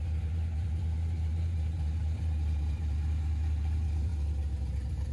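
LS V8 engine in a Camaro Z28 idling steadily, with a deep, even low note.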